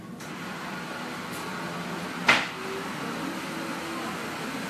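A steady machine-like rushing hiss starts about half a second in and runs on, with one sharp click about halfway through.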